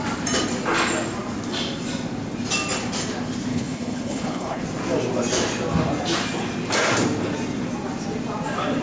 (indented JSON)
{
  "title": "Bergerhausen, Essen, Deutschland - zornige ameise",
  "date": "2010-05-17 18:45:00",
  "description": "drago restaurant in der zornigen ameise, zornige ameise 3, 45134 essen",
  "latitude": "51.43",
  "longitude": "7.06",
  "altitude": "62",
  "timezone": "Europe/Berlin"
}